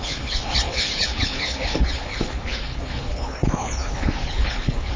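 Birds chirping in quick runs of short, falling notes, with a few dull knocks.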